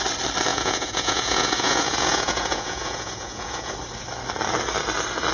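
Electric arc burning between two carbon rods fed by a fluorescent-light ballast, hissing steadily. The rods are still soaked with zinc chloride electrolyte, which is leaching out as they heat.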